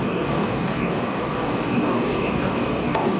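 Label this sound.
room noise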